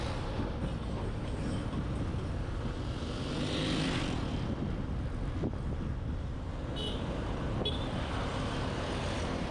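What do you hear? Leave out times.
Motorcycle running as it rides through town traffic, with a steady low rumble of wind on the microphone.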